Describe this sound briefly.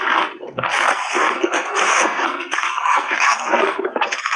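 Refrozen blueberry shaved ice crunching as it is bitten and chewed close to a lapel mic: a dense, continuous run of crackles and crunches.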